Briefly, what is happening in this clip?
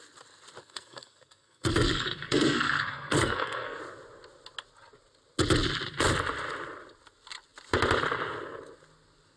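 About a dozen rifle shots, fired singly and in quick pairs, each with an echoing tail.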